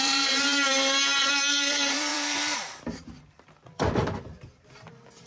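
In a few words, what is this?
oscillating multi-tool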